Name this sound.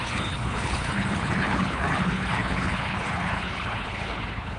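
airplane engine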